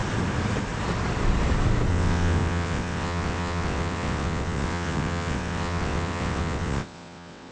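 Loud, steady road and wind noise heard from a car driving on a rain-soaked freeway. Near the end it cuts off suddenly to a much quieter, steady hiss of falling rain.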